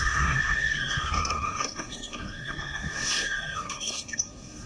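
Roosters crowing in the background: long, drawn-out crows one after another, with soft handling knocks underneath.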